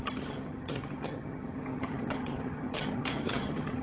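Plastic circular knitting machine clicking irregularly, a few clicks a second, as its needles are worked around the ring, with a faint steady hum underneath.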